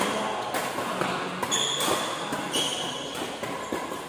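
Badminton rally: rackets smacking the shuttlecock every second or so, with footsteps and short high squeaks of shoes on the court.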